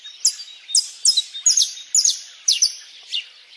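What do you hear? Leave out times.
Songbirds singing.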